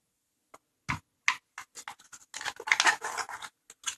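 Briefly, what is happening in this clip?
A few faint clicks.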